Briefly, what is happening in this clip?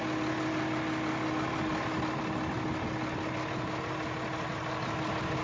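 Isuzu 6HF1 inline-six diesel truck engine idling steadily, freshly run up after an oil and filter change.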